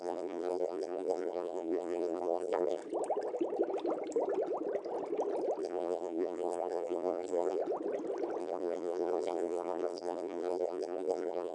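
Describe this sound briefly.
Air bubbles rising through aquarium water, a continuous dense bubbling of small pops and gurgles at an even level.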